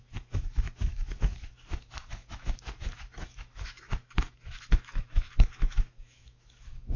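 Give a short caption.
A bunch of feathers brushed over a mesh microphone grille at close range.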